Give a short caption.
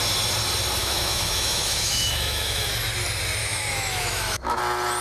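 Festool plunge-cut track saw ripping a thick black walnut slab along its guide rail, a steady high motor whine over the cutting noise.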